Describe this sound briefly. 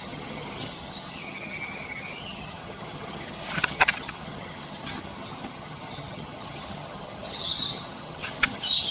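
Small birds chirping and calling in the background over a faint steady outdoor hiss.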